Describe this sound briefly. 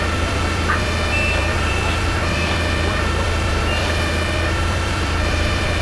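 Two-tone emergency-vehicle siren sounding continuously, alternating a higher and a lower note in a steady repeating pattern, over the steady low drone of running engines.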